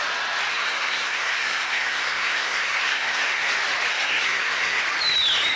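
Theatre audience applauding steadily, with a brief high gliding tone near the end.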